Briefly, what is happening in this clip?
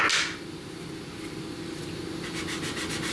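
Soft pastel stick scratching and rubbing over textured paper in quick repeated strokes, over a steady low hum.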